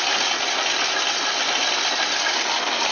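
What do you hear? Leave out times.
ORPAT mixer grinder running at full speed, with hard pieces of dried turmeric rattling in its stainless-steel jar as they are ground to powder.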